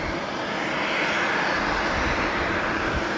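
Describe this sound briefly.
Boeing 737-800 jet engines on final approach.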